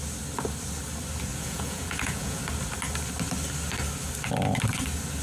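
Computer keyboard keys clicking as someone types a few scattered keystrokes, with a brief low hum about four and a half seconds in.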